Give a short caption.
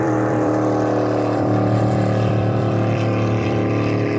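Racing jet boat passing at speed.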